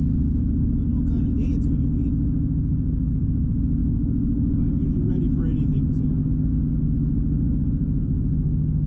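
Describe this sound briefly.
Steady, loud drone of a Honda Civic's engine and tyres heard from inside the cabin while cruising on a highway, with brief higher wavering sounds now and then over it.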